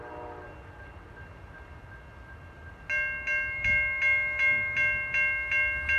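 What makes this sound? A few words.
crossing bell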